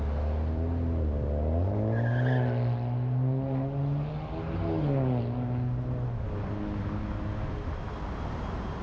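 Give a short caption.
Car and road noise in city traffic.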